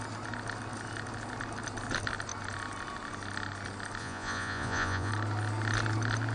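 Mazda MX-5's four-cylinder engine droning steadily at moderate revs, with tyre and road noise, heard from inside the cabin; it grows louder about four and a half seconds in.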